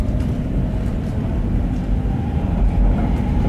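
Inside a Stockholm Metro C30 subway car while it runs: a steady low rumble of wheels on the track, with a faint whine that rises near the end.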